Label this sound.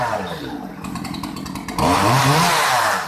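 chainsaw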